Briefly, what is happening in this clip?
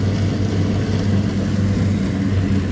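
Engine of rice-harvesting machinery running at a steady speed, an even drone that holds the same pitch throughout.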